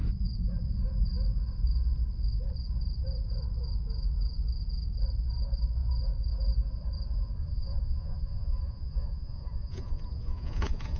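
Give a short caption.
Crickets chirping in a steady high pulsing trill over a low steady rumble of night ambience.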